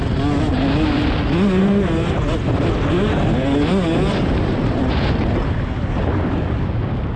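Dirt bike engine revving up and down as it is ridden hard, its pitch climbing and dropping again several times.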